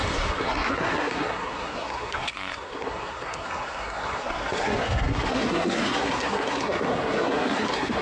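Steady rush of flowing river water, with a low bump about five seconds in.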